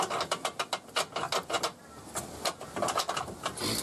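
Hand ratchet wrench clicking rapidly as a suspension bolt is turned, in two quick runs of about six clicks a second with a short pause about two seconds in.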